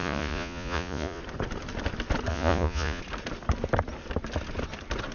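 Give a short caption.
Mountain bike ridden over loose rocky ground: tyres on stones and the bike rattling, with many short knocks throughout.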